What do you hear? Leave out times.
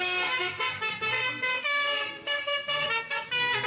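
Telolet bus horn, a set of tuned air horns, playing a quick tune of stepped notes.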